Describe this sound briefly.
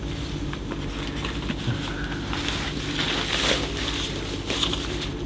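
Rustling and handling of a disposable protective coverall, respirator mask and ear protection as they are put on.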